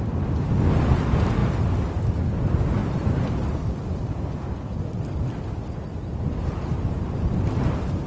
Tall Grass Prairie - Wind blowing in the countryside during spring, Tall Grass Prairie, Oklahoma, USA
Wind blowing in a field in Tall Grass Prairie Reserve. Sound recorded by a MS setup Schoeps CCM41+CCM8 Sound Devices 788T recorder with CL8 MS is encoded in STEREO Left-Right recorded in may 2013 in Oklahoma, USA.